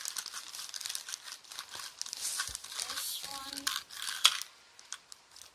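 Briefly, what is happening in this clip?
Plastic packaging crinkling and crackling in irregular bursts as it is handled.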